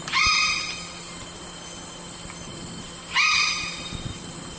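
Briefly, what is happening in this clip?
Grey crow (Corvus tristis, the bare-faced crow) calling.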